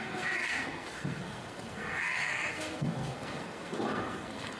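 A crow cawing twice, harsh calls about half a second in and again around two seconds in, the second one longer. A couple of soft low thuds come in between.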